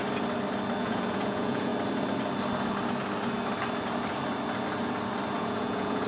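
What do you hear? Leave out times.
Metal lathe workshop: a steady machine hum.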